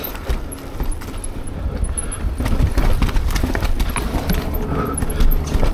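Mountain bike riding down a rough downhill trail, with an irregular clatter of tyres, chain and frame knocking over rocks and roots over a steady low rumble.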